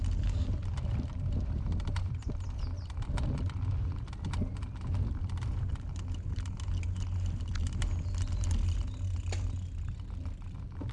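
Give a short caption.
Bicycle being ridden over a rough path: a steady low rumble of wind on the microphone, with frequent small clicks and rattles from the bike.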